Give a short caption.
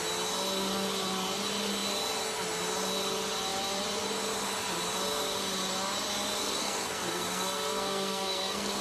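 Bagless upright vacuum cleaner running steadily while being pushed back and forth over carpet, its motor pitch wavering with the strokes.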